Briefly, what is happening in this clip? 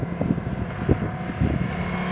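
Ducati Multistrada V4 motorcycle engine running at steady revs as the bike approaches, getting gradually louder with a growing hiss.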